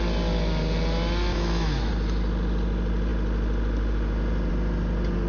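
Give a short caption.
Skid steer engine running steadily at working throttle, heard from inside the operator's cab as the machine works its grapple bucket.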